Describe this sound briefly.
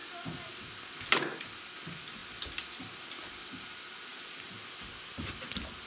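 Hand-tool handling: an auto wire stripper and solid copper wire being worked, giving scattered small clicks and knocks.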